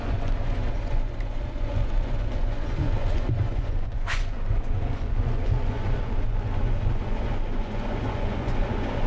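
A loud, steady low rumble with a noisy haze above it, and one brief sharp sound about halfway through.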